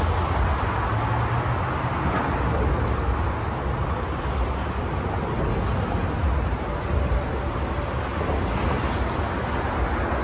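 Steady low rumble of city traffic noise.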